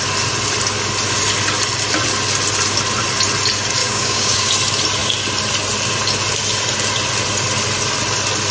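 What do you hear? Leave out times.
Chopped onions sizzling and frying in hot oil in a steel pot, a steady sizzle with fine crackle over a constant low hum.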